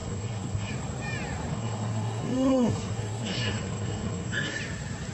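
A macaque gives a short call about halfway through, falling in pitch. Several faint high chirps come before and after it.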